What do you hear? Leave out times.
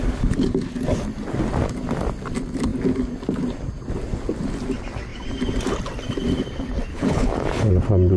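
Nylon gill net being handled as a fish is worked free of the mesh in a small boat: irregular rustles, small knocks and clicks against the boat.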